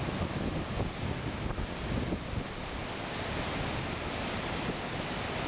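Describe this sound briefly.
Whitewater rapids of a big river rushing steadily over rock close by, a constant loud roar of water.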